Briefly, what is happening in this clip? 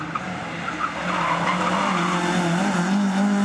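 Race car engines revving hard on the course, the engine pitch climbing and falling again and again as the cars are driven through the gears and corners, with several abrupt changes where one run gives way to another.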